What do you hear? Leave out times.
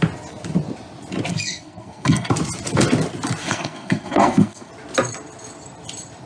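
Kittens scampering and wrestling on a hardwood floor and in a cardboard box: paws pattering and skittering, scratching, and irregular knocks and thumps.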